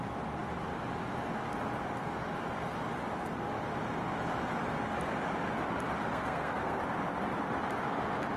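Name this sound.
traffic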